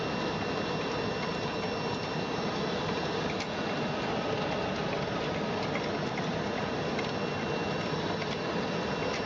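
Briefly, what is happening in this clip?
Steady running noise of fish-washing machinery.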